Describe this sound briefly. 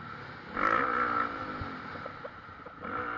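Motocross bike's engine, heard from on board while riding a lap, revving up hard and falling back again and again as the rider opens and closes the throttle through the track's jumps and turns.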